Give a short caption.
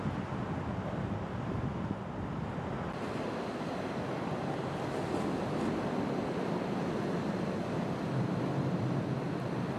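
Steady rushing noise of heavy rain and running floodwater.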